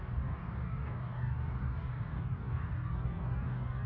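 Steady outdoor background noise: a continuous low rumble with an even hiss over it and no distinct events.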